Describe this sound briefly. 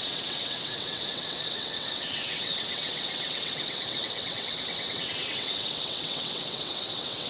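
Tropical rainforest insect chorus: a steady, high-pitched droning buzz.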